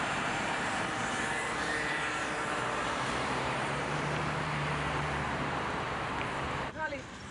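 City road traffic: a steady wash of cars passing, with one vehicle's low engine hum standing out for a couple of seconds midway. The traffic noise cuts off abruptly a little before the end, where a voice starts speaking.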